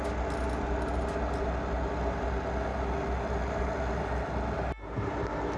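Steady engine drone with a strong low hum and a few held tones. It briefly drops out about four and a half seconds in and then carries on.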